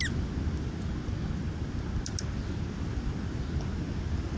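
Steady low rumble of distant road traffic, with a quick run of short, falling high chirps from small birds at the start and two sharp ticks a little before halfway.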